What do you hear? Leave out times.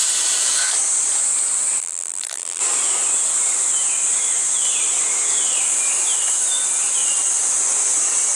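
Steady high-pitched chorus of insects.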